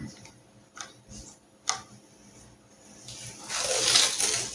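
Green masking tape being pulled off its roll, a rough tearing rasp lasting about a second around three and a half seconds in. It comes after a single sharp click about one and a half seconds in and a soft knock of the tape and rocket being handled at the start.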